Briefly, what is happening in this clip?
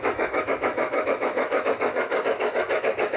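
Steam-locomotive chuffing from a SoundTraxx Blunami steam sound decoder, played through the tender speaker of a G-scale Aristocraft C-16 model locomotive.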